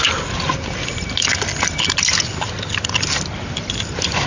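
Fish being handled in a metal basin while a hook is worked out of a fish's mouth: irregular sharp knocks, slaps and scrapes against the metal, loudest in clusters near the start and in the middle.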